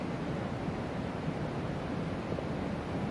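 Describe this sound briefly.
Steady, even rushing noise that holds at one level throughout, with no voices.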